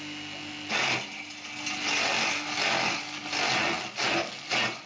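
Electric grass chopper running with a steady motor hum; from about a second in, grass stalks are fed into it and it cuts them in about seven rasping bursts.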